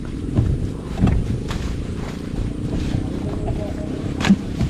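Footsteps and rustling through tall grass and weeds, over a low rumble of wind on the microphone, with a sharp snap about four seconds in.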